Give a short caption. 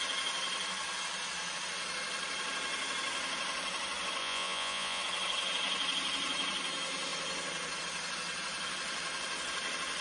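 Cordless 18V drill with a right-angle attachment spinning a foam polishing pad, running steadily as it buffs cutting compound over a plastic headlight lens. Its high whine swells and eases now and then as the pad is pressed and moved across the lens.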